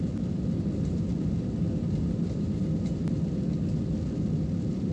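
Inside the cabin of a low-wing jet airliner speeding down the runway: steady, loud low rumble from the engines and the wheels rolling on the runway.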